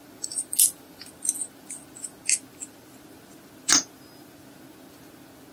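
Crisp plastic clicks and ticks from a small plastic lip-tint bottle being handled and its screw cap twisted off. Two sharp clicks, about one second and about three and a half seconds in, with lighter ticks between them.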